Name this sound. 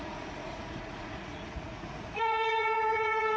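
train horn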